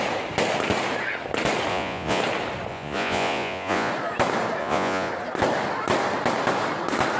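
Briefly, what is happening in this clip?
Firecrackers going off in a rapid, irregular string of sharp cracks for most of the time.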